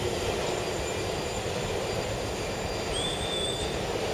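Electric commuter train pulling away from a station platform, its rumble slowly fading. About three seconds in, a high squeal rises and holds briefly.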